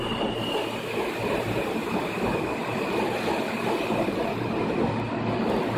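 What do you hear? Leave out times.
New York City subway train's stainless-steel cars running past at speed: a loud, steady rumble of wheels on rail.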